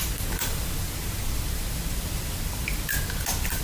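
Small sharp clicks of little plastic or metal pieces handled at close range: a quick run of three or four in the first half-second, then another short run of clicks a little after three seconds in.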